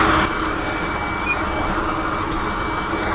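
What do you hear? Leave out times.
Steady whooshing hiss of a small electric blower with a faint steady hum.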